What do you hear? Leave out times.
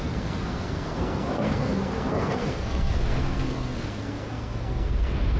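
Huge ocean waves breaking in big-wave surf, the rush swelling and easing several times, with wind blowing on the microphone.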